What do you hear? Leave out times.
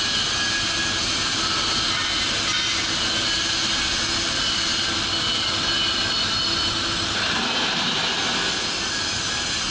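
Steady industrial noise of a pipe-welding workshop.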